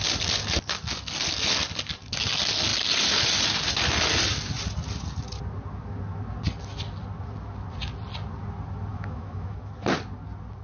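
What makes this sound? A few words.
plastic wrapper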